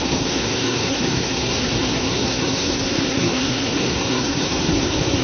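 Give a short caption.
Steady rushing roar of a John Deere combine unloading on the go, its auger pouring a stream of soybeans into a grain trailer while the combine runs alongside.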